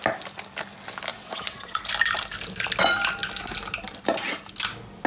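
Thick spinach curry being scraped out of a frying pan into a glass bowl with a wooden spatula: wet plops and scraping, with a few sharp knocks on the pan and dish.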